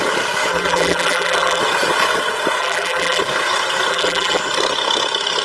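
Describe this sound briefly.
Diesel farm tractors running steadily under load while pulling disc ploughs through the soil.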